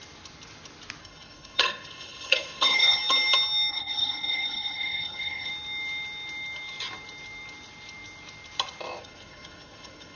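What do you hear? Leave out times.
German Observer ship's clock striking its ship's-bell chime as its minute hand is turned by hand.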